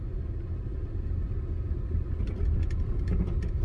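Car driving along a dirt road, heard from inside the cabin: a steady low rumble of engine and tyres. A few faint clicks and rattles come about halfway through.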